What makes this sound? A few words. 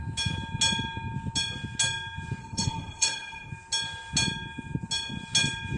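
level crossing bell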